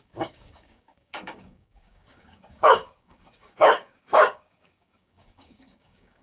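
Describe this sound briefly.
A dog barking: about fourteen short, sharp barks, some single and some in quick runs of two to four, irregularly spaced.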